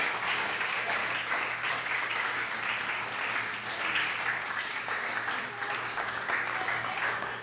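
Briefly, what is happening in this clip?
Audience applauding, a dense and steady clapping, with a steady low hum underneath.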